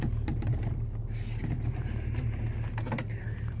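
An SUV's engine idling steadily, a low hum, while someone walks through grass with a few short knocks and rustles from footsteps and handling.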